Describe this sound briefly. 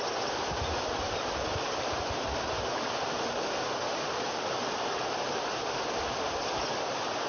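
Rocky moorland stream running over stones and small falls: a steady, even rush of water.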